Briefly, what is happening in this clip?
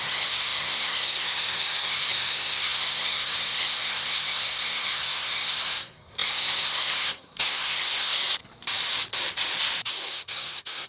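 Gravity-feed air spray gun hissing as it sprays clear coat.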